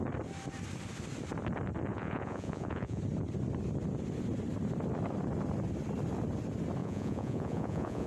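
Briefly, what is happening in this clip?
Wind buffeting the microphone as a steady, gusting low rumble, with sea surf breaking beneath it.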